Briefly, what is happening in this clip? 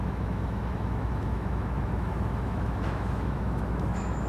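Steady low engine rumble.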